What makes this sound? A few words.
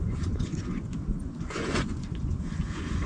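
chewing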